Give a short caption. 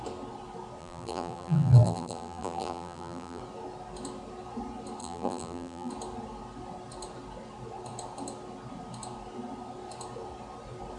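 Scattered soft computer mouse clicks over faint steady room tone.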